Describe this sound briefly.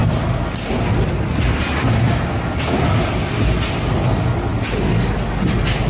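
Four-colour CNC automatic glass-bottle screen printer running: a quick, uneven run of mechanical clacks and knocks from its moving fixtures, over a steady machine hum.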